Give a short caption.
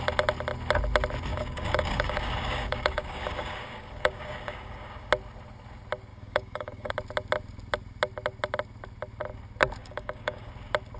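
BMW R1200GS boxer-twin engine running on the move.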